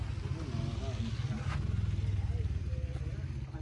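A motorbike engine running close by, a low rough rumble that swells to its loudest about two seconds in, under faint background talk.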